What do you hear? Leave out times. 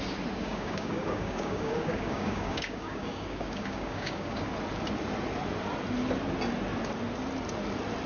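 Raclette cheese under an electric grill, making a steady crackling hiss, with indistinct crowd chatter behind it.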